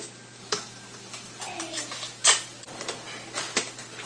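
Clear tape and paper being handled: a few soft clicks and rustles, with one brief louder rasp about two and a half seconds in.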